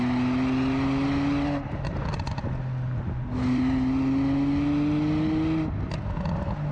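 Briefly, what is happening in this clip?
BMW Z4 Coupe 3.0si's N52 3.0-litre naturally aspirated straight-six running under way. The engine note falls and climbs with the revs.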